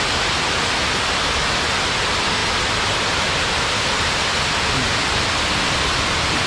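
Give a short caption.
Steady rush of water from a multi-tiered waterfall cascading into a pool.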